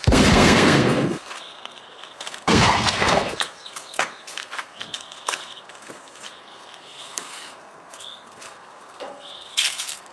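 Three gunshots, each a sudden loud bang with a tail of about a second: two about two and a half seconds apart near the start, and a shorter, quieter one near the end. Birds chirp faintly between the shots.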